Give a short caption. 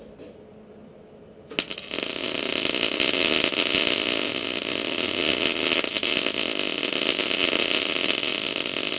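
Wire-feed (MIG) welding arc running on the steel tooth shanks of an excavator bucket.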